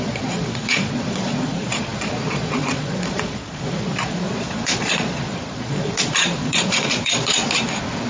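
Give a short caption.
Scissors snipping slits into the thin metal wall of a screw-on bottle cap: scattered sharp metallic snips and clicks, a few single ones.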